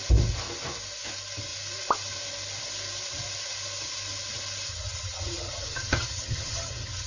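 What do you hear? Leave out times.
Diced bacon sizzling in a pot.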